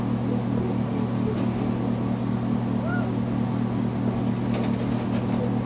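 Kitten meowing twice, short arching cries about halfway through and again near the end, with a few light rattles of the wire crate as she climbs its bars. A steady low hum runs underneath throughout. She is crying at being left alone in her crate.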